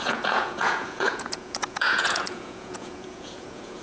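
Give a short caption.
Seasoning shaken from a shaker bottle onto raw chicken.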